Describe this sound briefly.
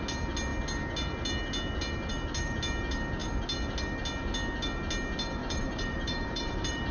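Railroad grade-crossing bell ringing in rapid, even strokes with the gates down, over the low rumble of an approaching train.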